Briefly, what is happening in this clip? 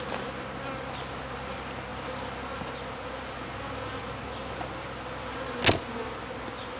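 Honeybees from a busy package-bee hive buzzing steadily in a dense hum.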